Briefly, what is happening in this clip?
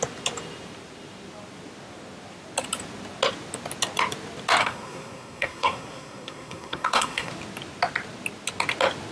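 Computer keyboard being typed on: faint key clicks in irregular bursts with short pauses between them.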